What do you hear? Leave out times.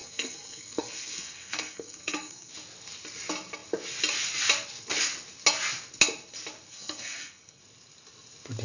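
Tomato pieces, shallots, garlic and green chillies sizzling in oil in a stainless steel pan while a spatula stirs them, scraping and knocking against the pan at irregular intervals.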